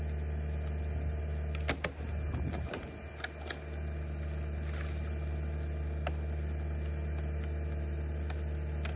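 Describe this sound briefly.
Kobelco hydraulic excavator's diesel engine running steadily with a deep hum while the bucket presses against a tall dead tree trunk. Scattered sharp clicks.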